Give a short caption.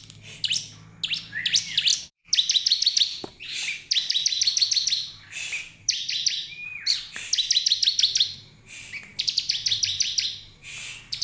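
Bar-winged prinia (ciblek) calling.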